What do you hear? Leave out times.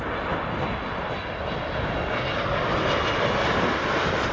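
Jet engine noise from a Boeing 777 freighter on final approach and landing.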